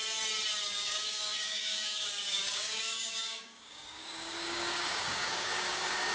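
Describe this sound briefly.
Hand-held rotary tool with an abrasive cut-off disc cutting thin galvanised steel sheet: a high motor whine over a gritty cutting hiss, its pitch sagging and recovering as the disc bites.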